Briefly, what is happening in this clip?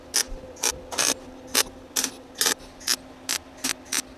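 Welder laying short stitch welds on a sheet-metal patch panel.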